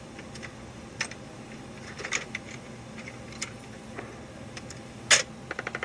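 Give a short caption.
Irregular metallic clicks and clattering of an MK-19 automatic grenade launcher being loaded by hand: a belt of linked 40 mm grenades drawn from its ammo can into the feed and the receiver handled.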